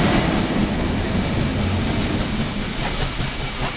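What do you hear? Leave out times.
Steam-hauled passenger train rolling past along a station platform: a steady heavy rumble from the carriages, the tender and the NSW 59 class steam locomotive 5917.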